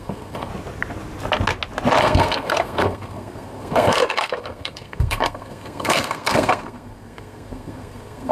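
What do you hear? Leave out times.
A kitten scratching and digging in a litter tray of pellet litter: irregular bursts of crunching and rustling, in loud clusters and scattered single scrapes.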